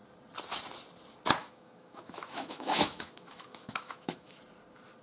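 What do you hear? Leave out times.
Unboxing handling noise.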